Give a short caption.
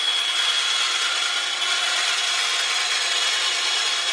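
Skil benchtop bandsaw running and cutting through a sheet of Lexan polycarbonate, a steady machine noise.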